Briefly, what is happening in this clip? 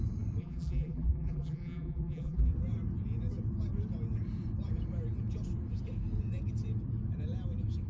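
Steady low rumble of road and engine noise inside a moving taxi's cabin.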